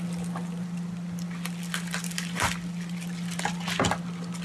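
Parcel packaging being handled: sparse crinkles and small clicks, with one sharp click about two and a half seconds in and another near the end. A steady low hum runs underneath.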